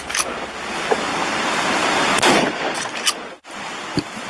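A single gunshot about two and a half seconds in, fired at a running wild boar, with a few sharp clicks before and after it. Wind rushes on the microphone throughout.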